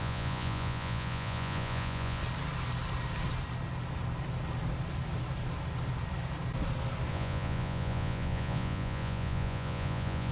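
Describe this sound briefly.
Tractor diesel engine running steadily under load.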